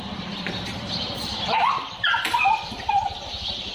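A dog giving a short cluster of barks and yips around the middle, the first the loudest.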